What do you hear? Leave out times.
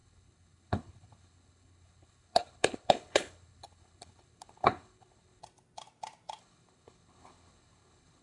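Handling of a small plastic Play-Doh tub and a plastic bowl.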